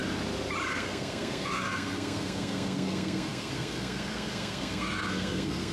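Short, clipped animal calls: three about a second apart, then one more near the end, over a low steady hum.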